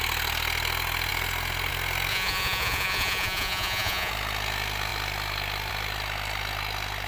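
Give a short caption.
Sonalika DI 50 tractor's diesel engine running steadily while pulling a seven-tine cultivator through dry soil, slowly fading as the tractor moves away.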